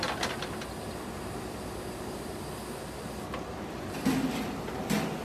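JCB 3DX backhoe loader's diesel engine running steadily while the backhoe arm digs, with short knocks near the start and several louder clanks from the bucket and arm in the last two seconds.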